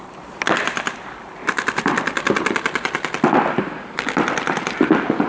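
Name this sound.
paintball marker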